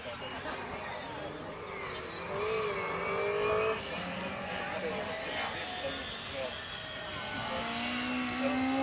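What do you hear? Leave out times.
Ford Puma sprint car's engine revving hard on a timed run. The note climbs and drops back again and again as it changes gear and slows for the corners.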